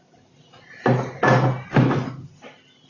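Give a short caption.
Knocks and clunks of a flat stone being set down inside a clear plastic enclosure on coconut substrate.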